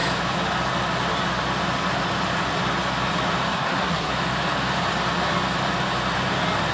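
A vehicle engine running steadily at low revs, an even drone with no rises or breaks.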